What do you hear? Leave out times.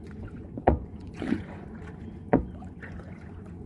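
Sharp knocks on a wooden outrigger canoe's hull as a fishing handline is hauled in by hand over the side.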